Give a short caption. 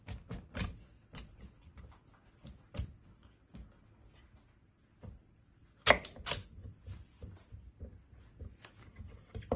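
Kitchen knife cutting a raw carrot lengthwise on a wooden cutting board: irregular cuts and sharp knocks of the blade against the board.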